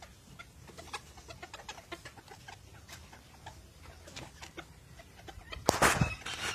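Rosecomb bantam chickens clucking in short, soft calls, with a louder, harsher burst of calling about five and a half seconds in.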